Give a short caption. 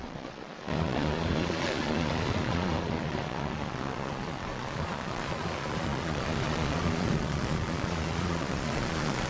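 Sea surf breaking and washing over a rocky shore: a loud, steady rush of water.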